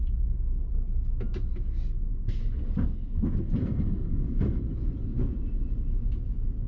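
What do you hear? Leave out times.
Nuremberg U3 driverless U-Bahn train drawing to a stop.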